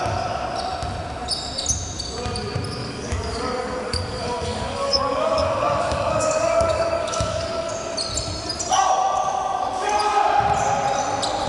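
Basketball game play in a large sports hall: the ball bouncing on the court, with many short high squeaks typical of sneakers on the floor and players' voices calling out.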